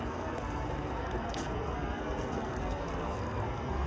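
Steady street background noise with a low rumble of traffic, and a brief light crinkle of a snack wrapper being handled about one and a half seconds in.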